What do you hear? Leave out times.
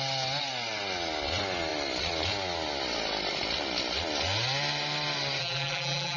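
Stihl two-stroke chainsaw cutting through a felled mahogany log at full throttle. The engine note dips and climbs back several times.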